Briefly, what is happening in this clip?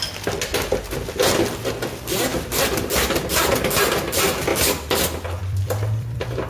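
Screwdriver working out the screws of a scooter's plastic side panel: many irregular clicks and small knocks of the tool against the screws and the plastic.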